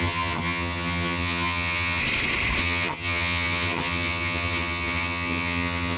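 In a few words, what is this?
water lapping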